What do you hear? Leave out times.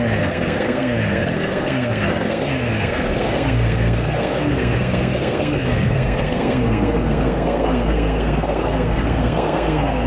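Two-stroke racing motorcycle engine being blipped over and over in quick succession, its pitch sweeping up and dropping back each time, as in a warm-up.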